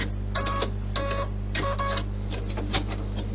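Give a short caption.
Computerised embroidery machine stitching a design, running over a steady hum.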